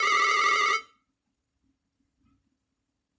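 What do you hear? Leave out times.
Two BlackBerry Q10 ringtone previews playing through the phone's loudspeaker as ringtones are picked from the list.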